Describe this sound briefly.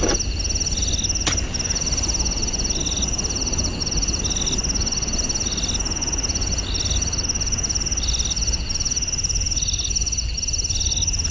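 Insects chirping without pause: a constant high trill with short trains of higher chirps repeating over it, above a low hum.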